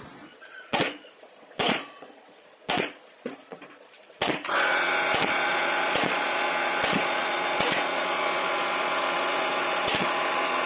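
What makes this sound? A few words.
nail gun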